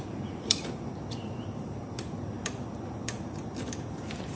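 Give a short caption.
Scattered small metallic clicks and taps as a long magnetic pickup tool probes the centre of a GY6 scooter's flywheel to fish out a washer.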